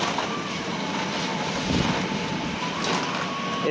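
Steady background hum and hiss of a grocery store's air conditioning and refrigerated cases, with a faint thin steady whine through most of it.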